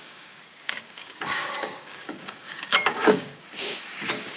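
Spin-on oil filter on a Kubota diesel engine being loosened with pliers and unscrewed by hand: irregular metal clicks, scrapes and rubbing, loudest about three seconds in.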